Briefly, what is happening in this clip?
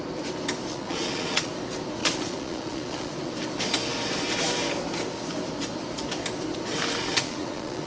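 MEI bill recycler in a change machine pulling in $5 bills one after another, each bill drawn in with a short motorized whir and click as the recycler rolls it into storage while it is being loaded. A steady hum runs underneath.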